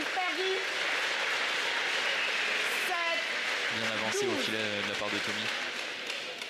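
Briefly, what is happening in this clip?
Badminton rally in a sports hall.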